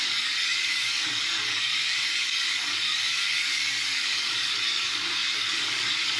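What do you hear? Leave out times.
Sencor Nutri Blend 1000 W personal blender blending chunks of carrot and banana into a smoothie.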